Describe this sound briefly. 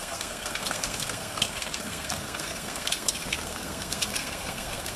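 Heavy rain pouring down, a steady dense hiss of water.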